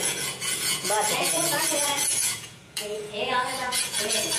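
A meat cleaver being sharpened: its blade is scraped against another blade in repeated quick strokes of metal on metal.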